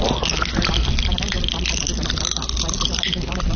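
Dense close-up clicks and crackles of the ASMR mouth-sound kind, with a steady low hum beneath.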